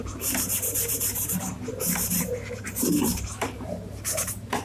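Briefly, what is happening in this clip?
Pencil shading on sketchbook paper.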